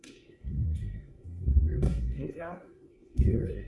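Two grapplers shifting their weight on a foam jiu-jitsu mat: dull low thumps and rubbing in several bursts, with a few light slaps. A short, faint voice comes in about halfway through and again near the end.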